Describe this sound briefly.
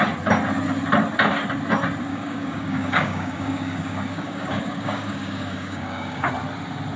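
Sany crawler excavator's diesel engine running with a steady drone, broken by several bursts of metal clanking and squeaking as the machine works in the mud.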